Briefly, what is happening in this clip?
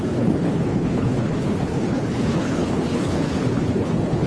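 Ocean surf: a steady rush of waves, swelling brighter now and then as a wave washes in.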